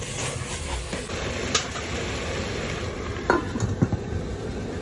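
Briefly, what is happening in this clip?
Chopped duck meat with lemongrass and chilies sizzling in a steel pot, stirred with a metal ladle that clinks and scrapes against the pot in quick runs over a steady hiss.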